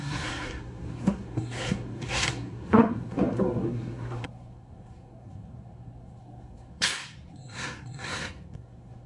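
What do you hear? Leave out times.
Hand-tool work on a hoisted engine.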